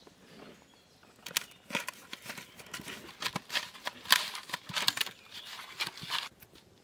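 Hands mixing raw cut gania (kakila) fish pieces with salt and turmeric: an irregular run of soft slaps and squelches that starts about one and a half seconds in and lasts about five seconds.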